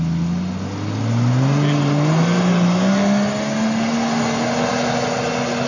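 Jeep Grand Cherokee engine pulling hard under load up a steep sand dune. Its revs climb over a couple of seconds, from about a second in, then hold high and steady as it keeps climbing.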